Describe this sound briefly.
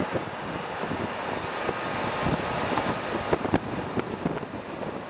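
Wind rushing and buffeting across the microphone of a camera moving along a paved road, with uneven gusts.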